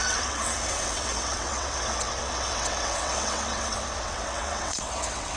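Gulls calling faintly from the flock following the plough, over a steady low background noise. A single sharp knock sounds about four and a half seconds in.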